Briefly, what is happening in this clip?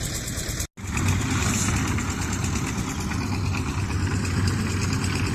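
A machine engine running steadily at a construction site, with noise heavy in the low end.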